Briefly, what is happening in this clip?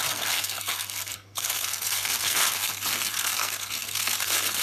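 Aluminium foil crinkling and crackling as it is handled, torn and pressed into shape by hand, with a few brief pauses.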